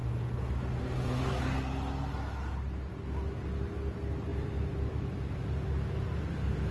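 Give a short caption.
Diesel engines of heavy trucks running steadily as they pull slowly past, among them a MAN tractor unit hauling a heavy crane on a low-loader.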